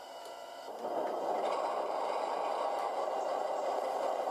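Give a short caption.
Factory-fitted DCC sound decoder of a Lenz O gauge DB V100 diesel locomotive model playing its engine sound through the model's small loudspeaker.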